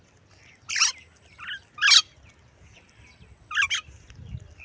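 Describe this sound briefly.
Common mynas and house crows calling as they feed.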